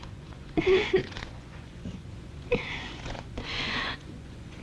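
A woman breathing hard in strained, breathy gasps, with a short whimper about a second in.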